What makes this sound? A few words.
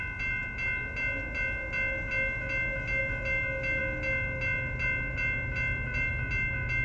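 crossing bell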